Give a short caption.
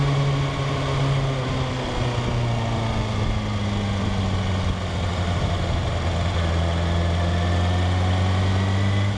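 Kawasaki ZX-6R's inline-four engine running at low revs on a slow ride, heard from a camera mounted on the bike.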